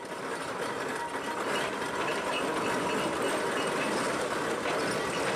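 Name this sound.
steam roller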